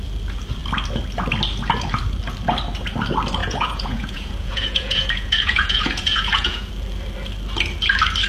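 Water in a dog's bowl splashing and dripping as a puppy mouths and paws at it, in quick irregular little splashes that come thickest in two spells in the second half.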